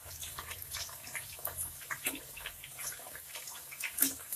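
Layered paratha deep-frying in hot oil, crackling and popping steadily as a slotted spoon moves it in the pan. Two sharp knocks near the end, the spoon striking the pan.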